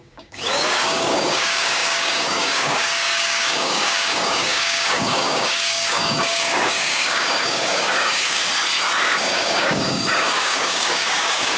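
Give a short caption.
High-pressure electric air blower blasting dust out of a PC's water-cooling radiator fins.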